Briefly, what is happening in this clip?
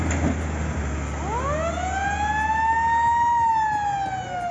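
Fire engine pulling away with its engine running.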